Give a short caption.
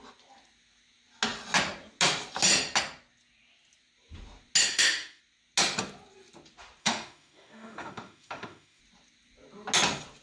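A metal spoon clinks and scrapes against a frying pan and ceramic plates as scrambled eggs are scooped out and served.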